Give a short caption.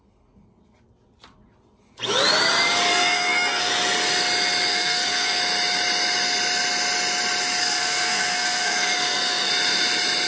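A few light knocks.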